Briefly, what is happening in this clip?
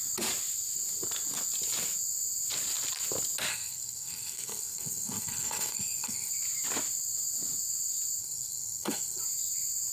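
Steady high-pitched insect chorus.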